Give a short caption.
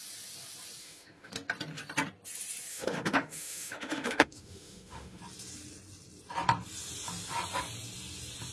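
Aerosol can spraying through a red extension straw onto rusted gun parts in several short hissing bursts. Between the bursts come rubbing and small knocks as the metal parts are handled.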